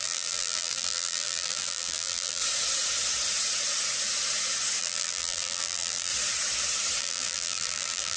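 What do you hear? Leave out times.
Oxtail sizzling in a pot as it browns in hot coconut oil and caramelized sugar: a steady, even hiss.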